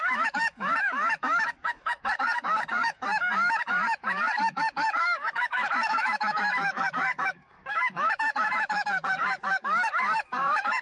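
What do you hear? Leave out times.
A large flock of geese calling, with many short honking calls overlapping into a continuous clamor and brief breaks now and then.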